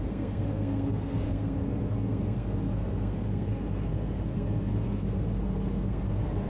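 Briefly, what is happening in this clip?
Hong Kong public light bus (minibus) cabin at speed on a highway: steady engine drone and road noise with cabin rattles.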